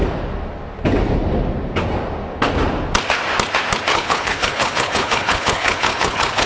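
Tavor-style bullpup rifle firing in an indoor range: four single shots about a second apart, then a fast string of about seven shots a second over the last four seconds, emptying the magazine.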